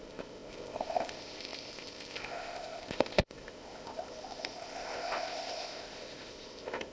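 Muffled underwater ambience picked up by a submerged camera: a steady hiss with faint crackling and a wavering watery murmur. A few sharp knocks a little over two and a half seconds in, after which the sound cuts out for an instant.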